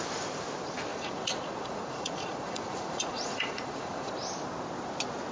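Hand tools clicking and clinking against metal under a van during an oil and oil-filter change: a handful of irregular, sharp clicks, the loudest about one and a half seconds in and again about three and a half seconds in.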